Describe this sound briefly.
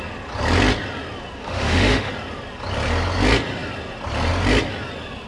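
Scania 124G 400's 12-litre inline-six diesel.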